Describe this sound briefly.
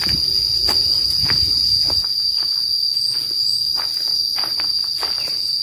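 A steady high-pitched insect drone.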